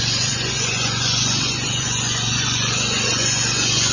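Pressure washer spraying a high-pressure jet of water onto a concrete driveway: a steady hiss, with the machine's engine and pump running as a constant low hum underneath.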